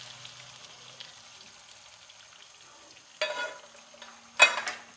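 Oil sizzling faintly in a wok of fried stuffed pointed gourds, then two short spatula scrapes against the wok about a second apart, near the end, the second louder.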